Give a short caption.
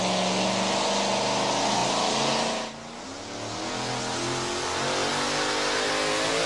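Supercharged engine of a two-wheel-drive super modified pulling truck running at full throttle while it drags a weight-transfer sled.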